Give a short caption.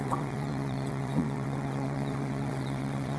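Many broiler chicks peeping.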